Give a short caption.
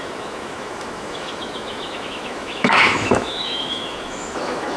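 Flat stone slabs clacking and knocking against each other as they are lifted and set into a stone wall: irregular sharp knocks, a few of them loud. Short buzzing trills of an insect come and go in the background.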